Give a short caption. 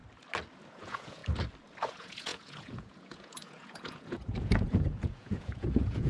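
Vinyl dry bag rustling and knocking as it is handled and carried over rocks, with scattered clicks and scrapes of footsteps on stones.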